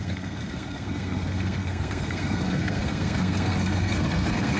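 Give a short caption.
Kubota DC-70 rice combine harvester running as it cuts rice: a steady diesel engine drone under a broad mechanical rattle.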